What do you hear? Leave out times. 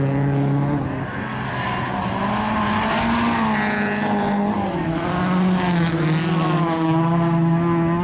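Engines of several bilcross race cars revving hard around the track, their notes climbing and dropping in steps as they accelerate and change gear.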